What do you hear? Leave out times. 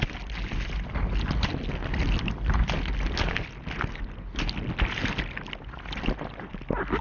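Churning whitewash of a broken wave washing over a bodyboard's camera, a dense rushing of water and bubbles with many splashes.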